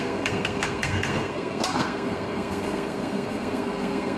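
Stainless steel colander knocked against the rim of a steel hotel pan as the meat is shaken out: about six quick metallic taps, then one louder clank with a short ring, over a steady background hum.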